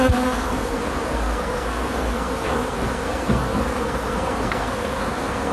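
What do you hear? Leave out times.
A swarm of honey bees buzzing steadily as they fly around their cluster.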